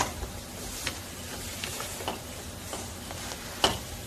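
A pause between speakers: faint room hiss with a few scattered soft clicks and ticks, the sharpest one just before the end.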